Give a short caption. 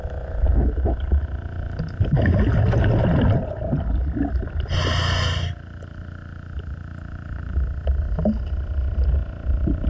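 A scuba diver breathing underwater through a regulator: a low rumble of exhaled bubbles.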